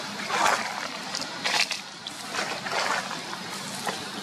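Leaves and branches rustling and shaking as a monkey climbs through a tree, in several short bursts.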